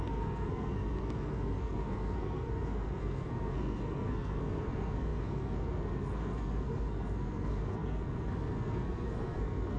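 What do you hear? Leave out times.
Steady cabin drone of an Airbus A220-300 airliner in flight, heard from a window seat: a loud, even rush of engine and airflow noise.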